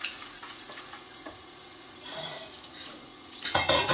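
Quick clinking of a metal whisk or spoon against a steel bowl as besan is beaten into a batter, then a short rush of water poured into the bowl near the end.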